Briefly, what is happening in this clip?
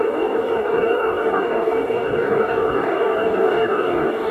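O gauge model of a Class 53 diesel locomotive running along the garden railway track, with a steady engine-like running sound.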